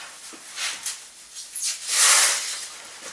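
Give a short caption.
Clear plastic sheeting over shelving rustling and crinkling in irregular bursts as it is handled and pressed along the shelf edges.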